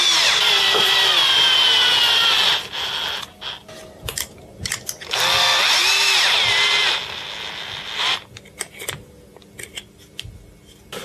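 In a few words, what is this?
drill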